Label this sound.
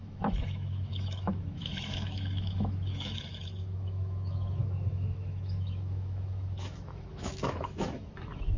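fuel filling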